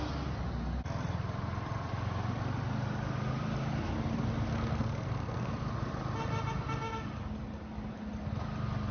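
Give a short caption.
Ferrari 812 Superfast's 6.5-litre V12 running at low revs as the car drives slowly in traffic.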